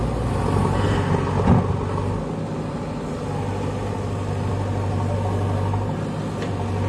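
Diesel engine of a JCB 3DX backhoe loader running steadily under load while the machine is stuck in mud, with one sharp knock about two seconds in. The low drone weakens about a third of the way in and comes back near the end.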